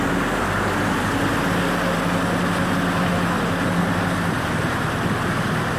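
Kubota M6040 SU tractor's diesel engine running steadily under load as the tractor drives, heard close up from on board, with the engine note shifting slightly a couple of times.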